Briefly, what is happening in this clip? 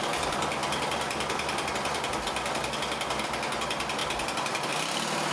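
Toro 518 ZE single-stage snowblower: a few clicks.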